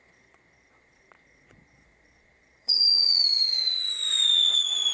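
A 'mouse' whistling firecracker (pháo chuột) taped to a stick as a rocket ignites about three seconds in. It gives a loud, shrill whistle that glides slowly down in pitch over a fizzing hiss. It burns on the ground instead of lifting off, which the owner puts down to too short a stick.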